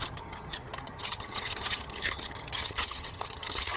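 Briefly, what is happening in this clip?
Foil wrapper of a 2017-18 Upper Deck Series 1 hockey card pack being torn open and crinkled in the hands, a run of crackling and ripping.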